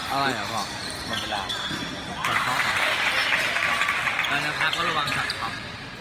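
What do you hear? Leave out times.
Indoor basketball game sounds in a reverberant gym: players and spectators talking and calling out, with a basketball bouncing on the hardwood court.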